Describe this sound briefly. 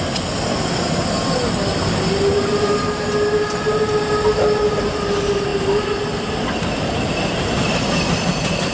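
Coaches of the Rasender Roland narrow-gauge steam railway rolling slowly past on the rails, a steady running noise.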